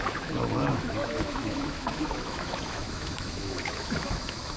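Kayak moving over calm water: small splashes and drips from the paddle and the odd light knock. Faint voices of other people carry across the water.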